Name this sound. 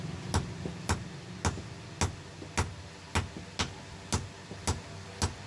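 hammer on anvil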